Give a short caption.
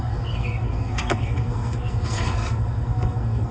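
Steady low machine hum with a few faint steady tones above it, broken by a few light clicks as multimeter probes are set on the terminals of a dual run capacitor. Faint bird chirps can be heard now and then.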